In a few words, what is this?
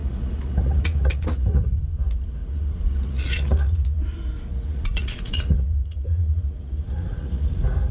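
hand tools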